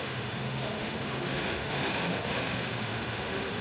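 Demolition derby truck engines running and revving together, with a louder surge of noise about two seconds in.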